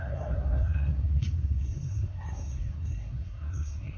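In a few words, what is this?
rooster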